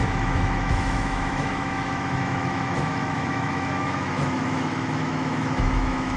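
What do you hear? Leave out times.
Heavy diesel dump truck engine running steadily at low revs as the loaded truck crawls along, with a whine over the drone.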